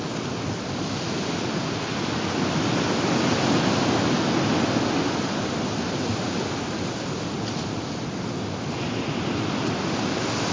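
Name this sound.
sea waves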